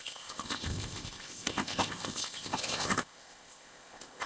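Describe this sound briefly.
Ducks dabbling in a metal bowl of wet feed: a dense run of rapid, irregular bill clicks with a few short calls.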